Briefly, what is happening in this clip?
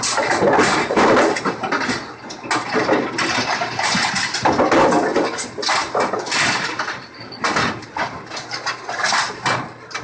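AMF 82-70 bowling pinsetter running its cycle: irregular metallic clanks and knocks from its moving linkages and pins over a faint steady motor hum.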